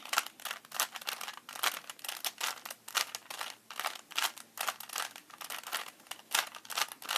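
Plastic 3x3 Rubik's Cube being twisted by hand, its layers clicking and clacking in a quick, irregular run of turns.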